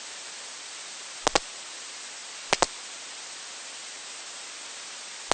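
Fireworks shells bursting overhead: sharp, very short bangs, mostly in quick pairs, about one and a half seconds in, two and a half seconds in and again near the end, over an otherwise very quiet background.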